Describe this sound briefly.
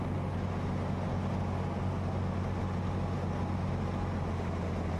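Cessna's single-engine piston engine and propeller droning steadily, heard from inside the cabin during the approach and landing.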